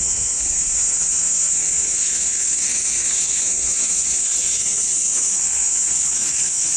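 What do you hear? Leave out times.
A steady, high-pitched insect chorus that grows gradually louder.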